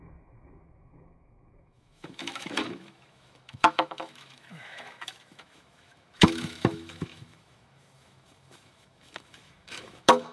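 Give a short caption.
Long bamboo poles knocking and clattering together with sharp, hollow clacks that ring briefly, as they are lifted and dropped: a few separate knocks.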